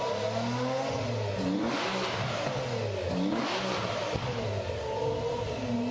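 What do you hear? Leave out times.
Modified Fiat 500's engine revving through its loud exhaust while standing still.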